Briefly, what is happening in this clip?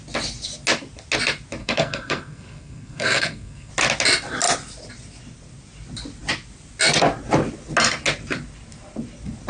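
Light metallic clicks and clinks in irregular clusters, from handling at a Lee turret reloading press.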